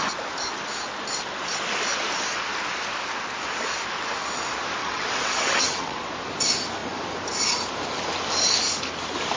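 Sand rubbing and scraping in short hissy strokes, several times in the latter half, over a steady wash of surf-like noise.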